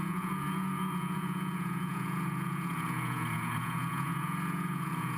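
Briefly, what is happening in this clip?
Gaui 500X quadcopter's electric motors and propellers, heard from on board, running with a steady buzzing whine. The pitch dips and recovers briefly a few times as the throttle changes.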